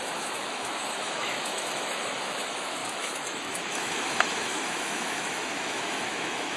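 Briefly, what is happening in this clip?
Steady rushing noise of small waves breaking and washing on a sandy shore.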